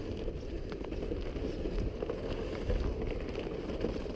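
A plastic sled scraping steadily over the lake ice as it is pulled along, with footsteps on the ice.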